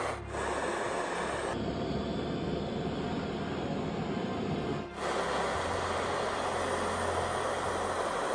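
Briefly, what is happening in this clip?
Gas torch flame giving a steady, loud rushing hiss as it melts a small piece of gold into a molten bead. The hiss drops out briefly and changes tone abruptly a few times where takes are cut together.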